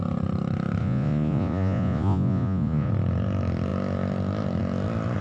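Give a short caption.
Small motorcycle engine revving hard under load on a steep dirt hill climb, its pitch swinging up and down.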